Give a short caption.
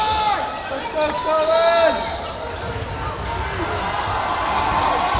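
Busy echoing sports-hall sound of dodgeball play: balls thudding and bouncing on the hardwood court, short sneaker squeaks, and players' shouts and voices from around the hall.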